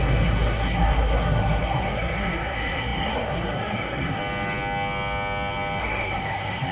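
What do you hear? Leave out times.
Corded electric hair clipper running with a steady buzz while it trims short hair close to the scalp.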